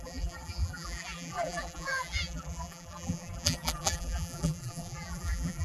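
Distant voices of children and adults calling out across a youth football pitch, over a low steady rumble, with a few sharp clicks around the middle.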